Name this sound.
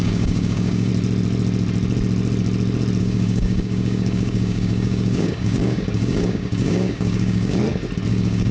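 motorcycle engine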